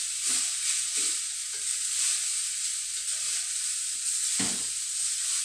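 Fried rice sizzling in oil in a stainless steel wok, with a spatula scraping and stirring through it in irregular strokes over a steady hiss. One louder knock about four and a half seconds in.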